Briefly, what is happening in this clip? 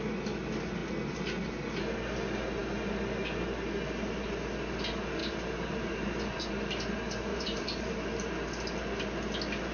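Whole batter-coated eggplants deep-frying in a wok of hot oil.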